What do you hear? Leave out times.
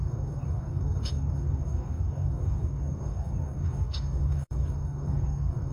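Steady high insect trill over a low steady hum.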